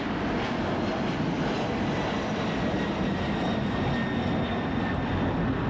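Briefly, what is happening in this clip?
Jet airliner engines running loudly: a broad, steady rumble with a thin whine that slowly falls in pitch.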